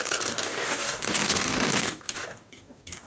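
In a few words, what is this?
wrapping paper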